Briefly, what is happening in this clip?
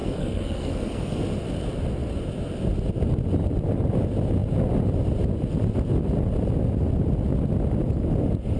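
Airflow buffeting the microphone of a paraglider pilot's camera in flight: a continuous low rumble that swells and eases.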